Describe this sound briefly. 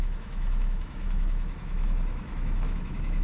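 A small boat's outboard motor running at low speed.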